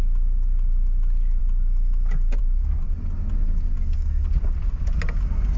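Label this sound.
car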